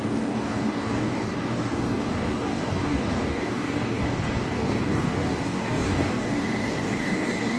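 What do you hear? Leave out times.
Algiers Metro train running alongside an underground station platform: a loud steady rumble of wheels and motors.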